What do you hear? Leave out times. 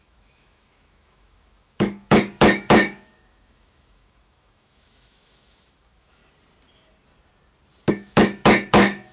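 A chisel being struck with a hammer, chopping a mortise into an oak block.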